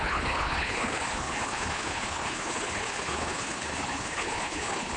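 Steady wash of surf breaking and running up a sandy beach.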